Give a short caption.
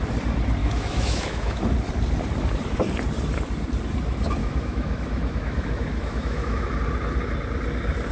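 Scania P truck's diesel engine idling steadily, heard from inside the cab, with wind on the microphone and a few light handling clicks.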